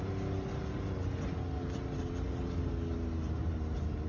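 Side-by-side UTV engine running at a fairly steady speed while driving over a dirt trail, with a constant low rumble of tyre and trail noise under the engine.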